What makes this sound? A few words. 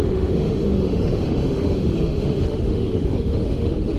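car engine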